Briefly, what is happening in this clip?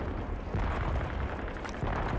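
Battle gunfire: dense rifle and machine-gun fire.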